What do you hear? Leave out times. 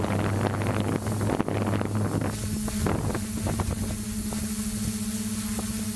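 Hexacopter's six DJI E310 motors and propellers humming steadily in flight.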